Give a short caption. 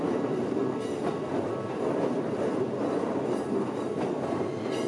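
A Keikyu electric train passes close by, with a loud, steady rumble of wheels on the rails.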